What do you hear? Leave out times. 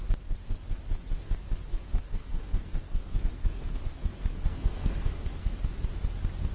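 Fan brush tapping and scrubbing white paint onto a stretched canvas.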